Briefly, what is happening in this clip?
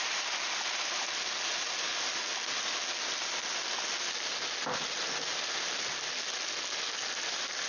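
Sliced onion sizzling in hot oil in a stainless-steel frying pan, stirred with a wooden spatula that knocks and scrapes on the pan now and then.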